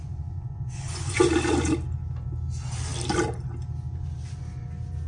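Water from a two-handle sink faucet splashing into a porcelain basin in two short runs: about a second, then a shorter one a second later. A steady low hum sits under it.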